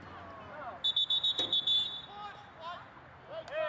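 A referee's pea whistle blown in one trilling blast of about a second, with a sharp crack partway through it and shouting voices before and after.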